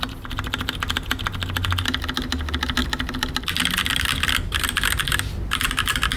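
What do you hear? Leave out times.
Fast continuous typing on a Keychron K6 65% mechanical keyboard with Keychron Brown tactile switches, a dense run of key clacks. For the first part the board has O-rings fitted to damp the bottoming out.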